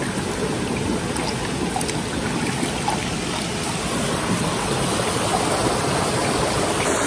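Shallow, clear mountain stream running over rocks close by, a steady rush of water.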